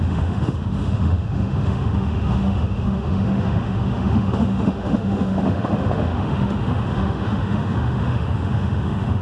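Double-stack intermodal container well cars rolling past, a steady rumble of steel wheels on the rails.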